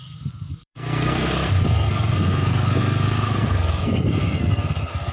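A small motorbike or scooter engine runs steadily and loudly from about half a second in, after a brief dropout, heard as if from on the moving two-wheeler.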